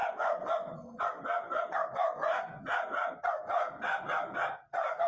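A dog barking in rapid, steady runs of about four barks a second, with a few brief breaks.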